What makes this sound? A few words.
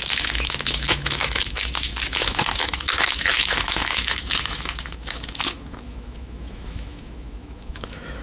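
candy wrapper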